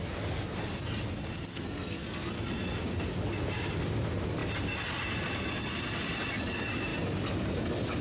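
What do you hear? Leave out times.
Freight train's open hopper cars rolling past, a steady rumble with wheels clattering over the rail.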